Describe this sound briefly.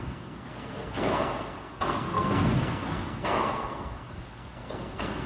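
Bowling alley sounds.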